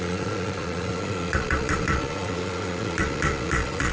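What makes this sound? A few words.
pot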